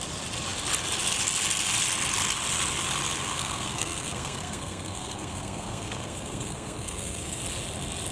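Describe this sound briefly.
Battery-powered Plarail toy train, the Shimajiro Express, running on plastic track: the small motor and gearbox whirring with the wheels clattering along the track.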